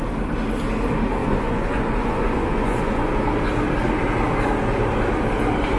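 Passenger train coaches rolling past close by: a steady rumble of steel wheels on rail.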